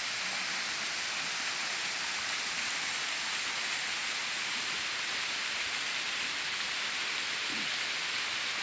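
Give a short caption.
Waterfall: several streams of water falling down a rock face and splashing into the pool below, a loud, steady rushing hiss.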